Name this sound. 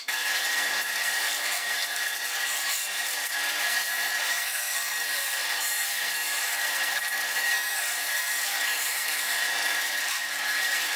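wood lathe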